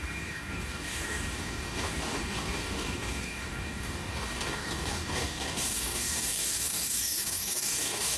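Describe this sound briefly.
Freight train cars, covered hoppers and tank cars, rolling steadily past close by: a continuous rumble of steel wheels on the rails, with a thin, steady high-pitched squeal of wheel flanges against the rail running throughout.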